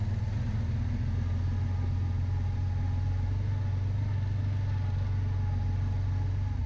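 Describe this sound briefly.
Side-by-side UTV engine running steadily at low speed, heard from the driver's seat.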